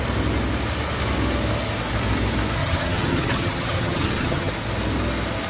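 Diced beef, mushrooms, corn and pineapple sizzling steadily as they fry in a nonstick pan, stirred with a silicone spatula, over a steady low hum.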